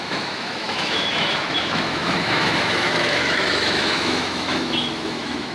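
Street traffic: a motor vehicle's engine and tyre noise swells as it passes close about two to three seconds in, then fades, with short horn toots at the start and about a second in.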